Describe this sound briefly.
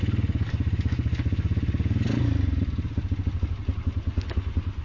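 Yamasaki 140 YX dirt bike's single-cylinder four-stroke engine running through a homemade dual-outlet exhaust, with a carburettor setting the owner calls poor.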